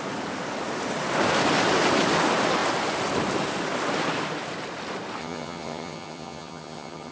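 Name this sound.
ocean waves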